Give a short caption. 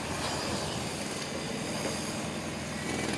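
Steady machinery noise from a concrete demolition site.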